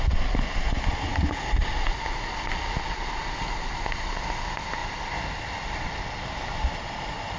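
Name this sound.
waterfall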